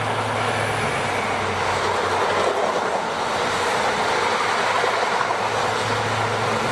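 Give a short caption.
An HST with Class 43 diesel power cars passing at speed, a steady engine note under dense rushing wheel-and-rail noise.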